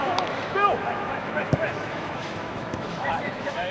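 Distant voices of players calling out on a football pitch during training, with a few sharp knocks of a football being kicked, the loudest one near the middle.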